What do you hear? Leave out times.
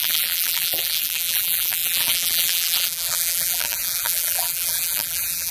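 Chopped shallots, green chillies and spinach hit hot oil in an aluminium kadai and start sizzling loudly all at once.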